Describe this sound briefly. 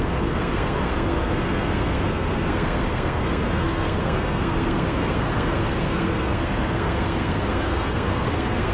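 Loud, steady machinery noise in a cargo ship's engine room: the slow-speed main diesel engine turning the propeller shaft at about 81 RPM, a constant hum over dense engine noise.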